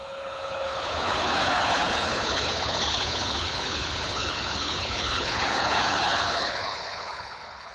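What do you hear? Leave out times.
A Renfe AVE Class 100 high-speed electric train passing at speed.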